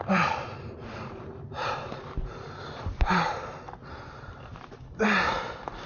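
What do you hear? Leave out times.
A man breathing heavily, out of breath from exertion.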